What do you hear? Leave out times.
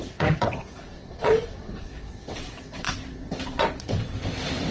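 A small glass bottle, its screw cap and a glass test tube handled on a tiled bench.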